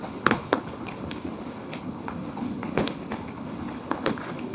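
A few sharp, crunchy snaps at uneven intervals: a close pair about half a second in, then single ones near three and a bit after four seconds, over a faint steady hush.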